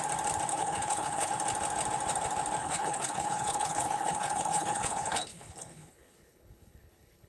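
Electric sewing machine running at a steady speed, stitching quilt pieces together with an even whine, then stopping abruptly about five seconds in.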